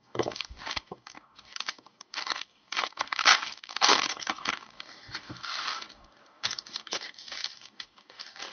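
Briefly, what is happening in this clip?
A foil trading-card pack wrapper being torn open and crinkled.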